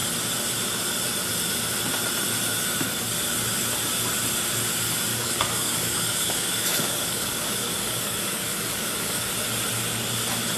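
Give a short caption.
Steady hiss of compressed air through an electrostatic powder coating gun as it sprays powder, with a few short sharp clicks.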